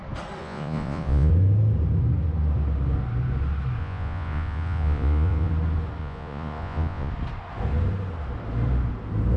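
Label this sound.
car engine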